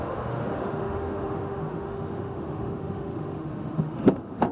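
A few sharp clicks of a Citroen C2's driver's door handle and latch as the door is opened, near the end, over a steady background hiss and faint hum.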